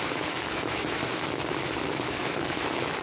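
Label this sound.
rain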